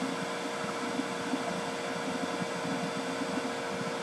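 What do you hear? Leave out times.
Steady machine drone: an even hiss with a constant hum tone, unchanging throughout, with small irregular crackles on top.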